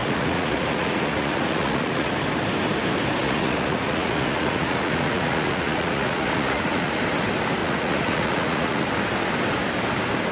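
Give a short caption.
Whitewater rapids rushing through a narrow rock channel, a steady, unbroken noise of churning water.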